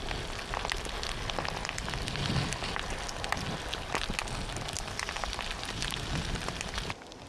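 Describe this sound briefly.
Pahoehoe lava breaking out of its crust, with irregular sharp crackles and clicks over a soft hiss as the cooling glassy crust cracks.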